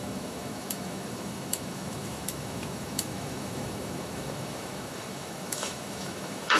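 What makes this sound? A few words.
scissors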